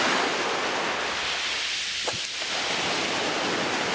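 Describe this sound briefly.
Small sea waves washing onto a pebble beach.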